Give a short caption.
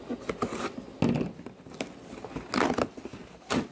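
Cardboard shipping box being opened by hand: packing tape slit and pulled away and the flaps pried open.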